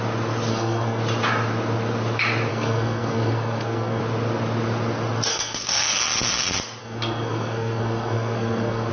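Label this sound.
dog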